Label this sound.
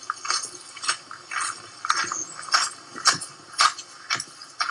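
footsteps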